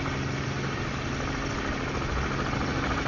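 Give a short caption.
Helicopter in flight, heard from its open side door.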